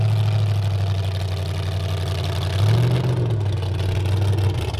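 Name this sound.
truck engine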